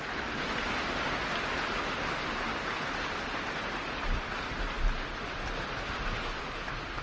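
A large audience applauding steadily, the clapping easing slightly near the end.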